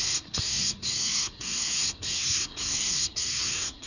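Aerosol can of Dupli-Color black spray paint hissing in a run of short sprays of about half a second each with brief pauses between, as light side-to-side passes of a first coat are laid on. A single sharp click comes about half a second in.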